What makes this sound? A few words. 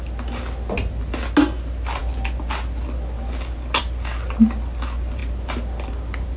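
chewing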